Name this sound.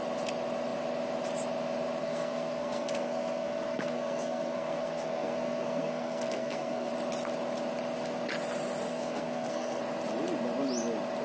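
clapping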